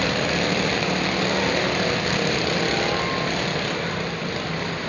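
Several riding lawn mower engines running at once, a steady mechanical drone with no crashes or impacts.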